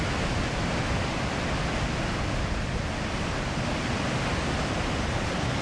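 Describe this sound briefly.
Steady, loud rush of a mountain river tumbling over rocks, white water spilling into a pool.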